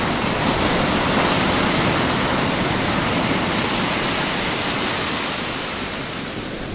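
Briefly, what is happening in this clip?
Ocean surf: waves breaking and washing in.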